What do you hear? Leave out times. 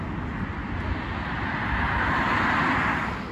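A road vehicle passing close by.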